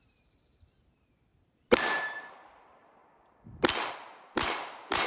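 Four pistol shots from a compensated STI 2011 Open gun firing hot 9mm major loads: one about two seconds in, then three in quick succession near the end. A steel target rings briefly after the first shot.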